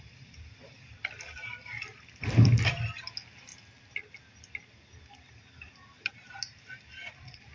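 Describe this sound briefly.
A breaded sandwich shallow-frying in hot oil in a metal pan: faint sizzling and crackling with scattered sharp pops, and clicks of metal tongs as it is turned.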